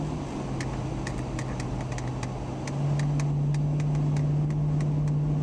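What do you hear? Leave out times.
Car engine and road noise heard from inside a car moving at highway speed: a steady, loud drone.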